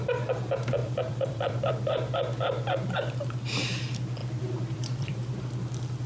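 A person chewing a mouthful of fried chicken with the mouth close to the microphone, about four wet chews a second that stop a little past three seconds in, followed by a brief hiss. A steady low hum runs underneath.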